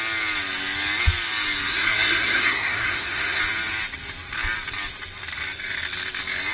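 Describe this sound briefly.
Small two-stroke moped engine racing over rough grass, its pitch rising and falling again and again as the throttle is worked, over a constant rushing noise.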